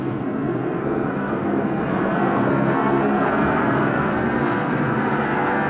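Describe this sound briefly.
Two speedway motorcycles racing, their single-cylinder 500 cc methanol-burning engines running hard.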